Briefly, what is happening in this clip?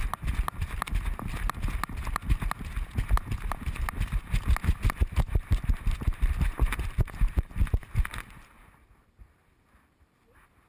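Fast run of knocks and rubbing from a GoPro strapped to a running dog, each stride jolting the camera housing against her body and fur.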